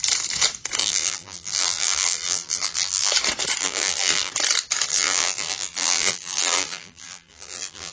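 A foil trading-card pack (2020-21 Panini Revolution basketball) being torn open and crinkled by hand: a rapid run of crackling rips and crinkles that thins out to quieter handling about six and a half seconds in.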